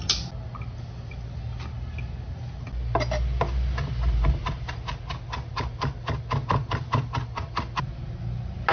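Chef's knife finely chopping parsley on a plastic cutting board: a quick, even run of taps, about five a second, for several seconds, followed by a single louder knock near the end. A few light clicks at the start come from a knife scraping garlic off a garlic press.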